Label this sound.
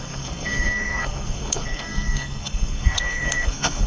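car chime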